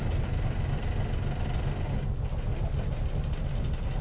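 The engine of an open canal trip boat running steadily at low speed, a constant low engine note with a fast, even pulse, heard from on board.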